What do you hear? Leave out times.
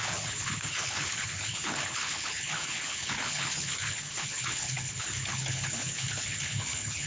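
Plastic strapping crinkling and scraping as it is threaded through bamboo slats and pulled tight while lashing a bamboo fish trap: many short, irregular crackles and rustles over a steady high-pitched hum.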